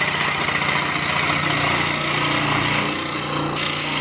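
Scroll saw running steadily, its blade cutting through a wooden board.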